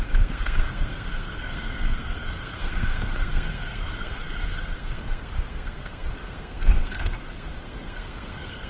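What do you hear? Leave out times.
Wind buffeting the microphone on a moving electric bike.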